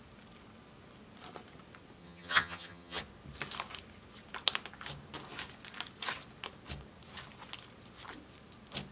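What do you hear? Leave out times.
Hands squeezing, folding and stretching a large mass of glossy clear slime with red makeup and glitter mixed in: irregular sticky pops, clicks and crackles in clusters, with a couple of brief quieter pauses.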